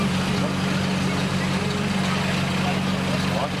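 Small engine running steadily at constant speed, typical of the portable fire pump used in a fire-attack run, with a crowd's voices in the background.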